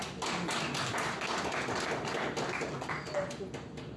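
Audience applauding: a quick patter of many hand claps that thins out and stops about three and a half seconds in.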